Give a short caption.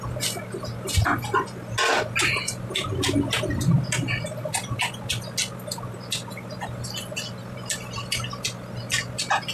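Close-up eating sounds: a string of small, irregular mouth clicks and smacks from chewing, with a few louder bursts, over a faint steady hum.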